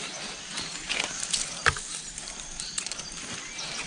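Tree branches and leaves being grabbed and pulled by hand: faint rustling with a few light snaps and knocks of wood, the sharpest about one and a half seconds in.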